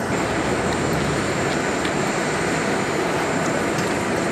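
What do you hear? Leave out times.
Steady jet aircraft engine noise across an airfield, an even wash of sound with a thin, constant high whine.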